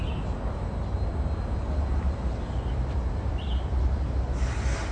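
Outdoor background noise: a steady low rumble with a few faint, short, high chirps, and a broad hiss that comes in near the end.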